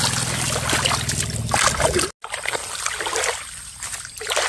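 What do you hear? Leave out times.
Shallow pond water sloshing and splashing, with many short sharp splashes over a faint low wavering hum.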